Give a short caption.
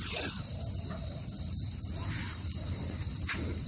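Crickets chirping faintly in a steady, rapid, even trill.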